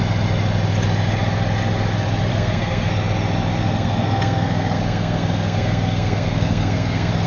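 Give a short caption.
Exmark Turf Tracer walk-behind mower's engine running steadily at a constant speed.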